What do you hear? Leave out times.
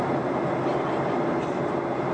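Steady, loud cabin noise inside a Boeing 737-800 in flight: the rush of airflow and the hum of its CFM56-7B turbofan engines heard through the fuselage, with no change in level.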